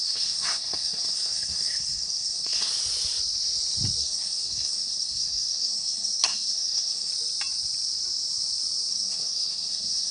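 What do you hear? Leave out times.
A steady high-pitched insect chorus.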